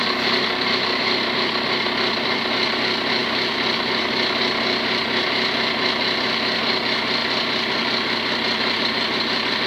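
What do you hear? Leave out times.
Small home cotton candy machine running, its electric motor spinning the heated sugar head with a steady hum.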